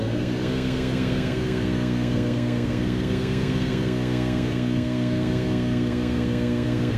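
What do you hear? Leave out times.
A 2005 Honda CBR1000RR's inline-four engine is started with a short crank. It runs steadily.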